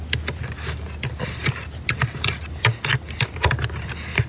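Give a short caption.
Gloved hands scraping and picking frozen mud out of a mini excavator's track frame: a steady run of irregular scrapes and sharp knocks of dirt clods against the metal, over a low steady hum.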